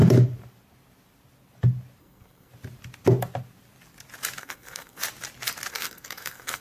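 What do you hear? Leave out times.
3x3 Rubik's speedcube being turned fast.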